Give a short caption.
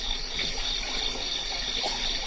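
A steady, loud high-pitched hiss with a fast pulsing texture fills the background. A few light clicks of chopsticks on dishes sound over it.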